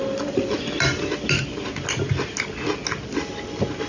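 Cutlery clicking against a dish and close-up chewing of crispy chicken salad. There is a sharp click about a second in, another about half a second later, and lighter ticks throughout.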